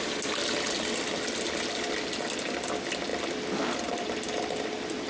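Shrimp stock pouring in a thin stream through a mesh strainer into a pot of simmering tomato gravy: a soft, steady splashing with scattered small pops.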